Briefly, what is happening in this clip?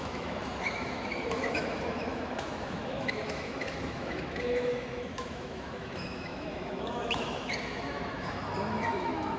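Badminton rackets striking a shuttlecock during rallies, sharp irregular hits, with court shoes squeaking on the floor, over a steady babble of many voices echoing in a large sports hall.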